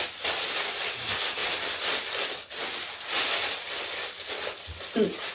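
Gift-wrapping paper crinkling and tearing as a heavily taped present is pulled open by hand.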